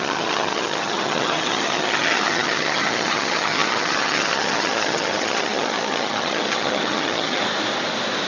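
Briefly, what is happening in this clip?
Märklin H0 model steam locomotives and their wagons running on metal track.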